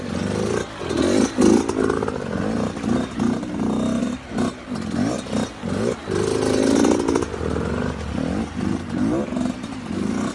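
Motorcycle engine revving over and over, its pitch rising and falling repeatedly.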